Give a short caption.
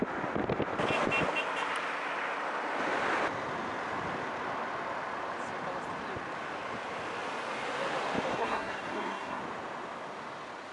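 Road and wind noise of a moving car heard from inside.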